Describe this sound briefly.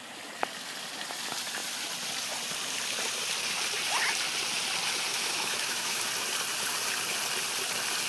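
Small stone waterfall spilling into a koi pond.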